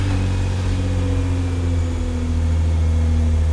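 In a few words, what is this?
car engine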